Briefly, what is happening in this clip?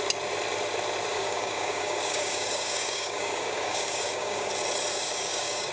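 Small homemade wood lathe running with a steady electric-motor hum, while a narrow hand-held tool scrapes and cuts the spinning wood. Higher hissing scraping comes and goes as the tool is pressed in and eased off.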